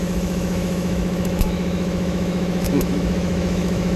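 A steady idling engine hum, even throughout, with one sharp click about one and a half seconds in.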